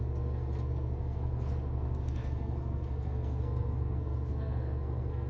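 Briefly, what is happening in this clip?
Passenger riverboat's engine running with a steady low hum heard on board, with occasional light clicks.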